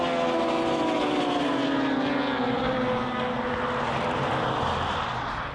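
A pack of race motorcycles running hard through a corner, several engine notes overlapping at high revs and sliding down in pitch as the bikes pull away. The sound fades near the end as the last bike leaves.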